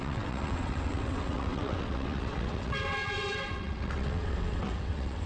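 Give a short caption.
Busy street traffic with engines and a steady rush of noise.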